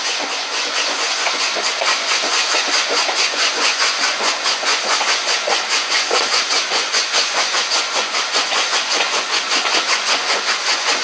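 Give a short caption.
Steam locomotive Flying Scotsman, an LNER A3 three-cylinder Pacific, working a train, its exhaust beats coming in a quick, even rhythm over a steady hiss, heard from an open carriage window.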